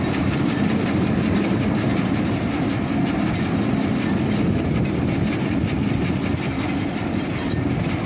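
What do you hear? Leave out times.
Tractor engine running steadily under load, mixed with the continuous rattle and clatter of the PTO-driven hopper implement it is pulling through soil.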